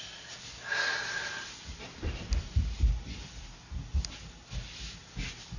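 Irregular soft low thumps and bumps, several a second, starting about two seconds in: a child's footsteps and movements on a wooden floor and yoga mat.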